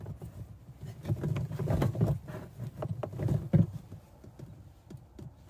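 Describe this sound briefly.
A thick rubber RV shore-power cord being handled in its metal-lined compartment.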